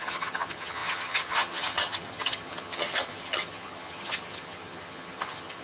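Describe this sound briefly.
Thin clear plastic wrapping crinkling in the fingers as a wrapped wristwatch is handled.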